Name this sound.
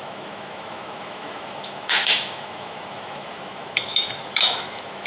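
fork and bowl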